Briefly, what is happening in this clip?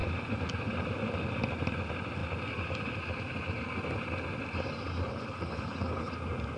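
Model freight train running along its track, heard from a car riding on it.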